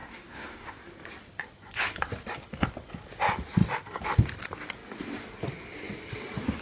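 Small terrier panting as it plays with a plush toy, with irregular rustles and a few short knocks, the loudest about two seconds in and again past four seconds.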